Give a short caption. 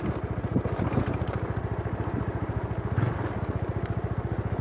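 Motorbike engine running steadily on the move, with road and wind noise.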